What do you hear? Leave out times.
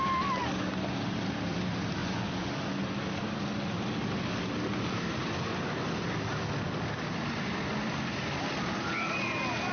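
Race cars' engines running as they lap a dirt oval, a steady drone throughout, with scattered people's voices from the stands over it.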